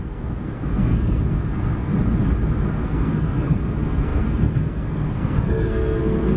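Vienna U1 U-Bahn train running along the track, heard from inside the carriage: a steady low rumble of wheels on rails, with a brief whine of several tones about five and a half seconds in.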